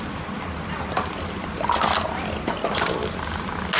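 Doll-clothing packaging of plastic and cardboard being handled, rustling and clicking, with a louder rustle about two seconds in and a sharp click near the end. A low steady hum runs underneath.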